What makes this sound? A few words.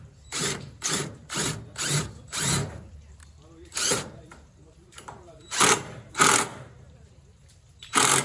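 drill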